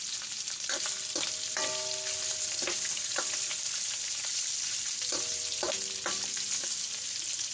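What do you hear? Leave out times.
Pork and garlic frying in oil in a wok, a steady sizzle, while a metal spatula stirs. Its knocks against the pan ring out briefly, a dozen or so times.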